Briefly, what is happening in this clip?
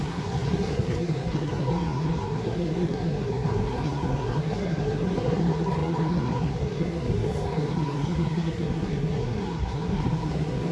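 Steady low mechanical drone, unchanging.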